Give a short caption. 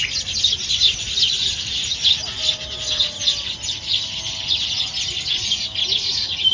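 A colony of baya weavers chattering and chirping around their hanging nests.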